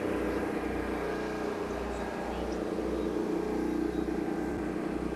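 DJI Agras T40 spray drone's rotors humming as it flies in: a steady hum of several tones whose pitch wavers slightly.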